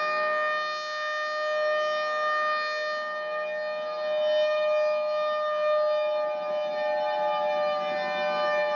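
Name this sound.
siren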